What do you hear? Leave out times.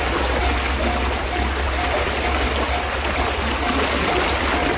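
Steady rushing background noise like running water, with a low rumble underneath and a faint, evenly repeating note.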